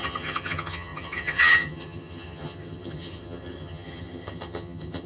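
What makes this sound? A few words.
air duster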